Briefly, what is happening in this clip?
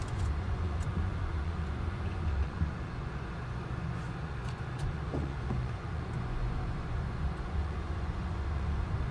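Steady low rumble of a car's engine and tyres heard inside the cabin while driving slowly, with a few faint ticks.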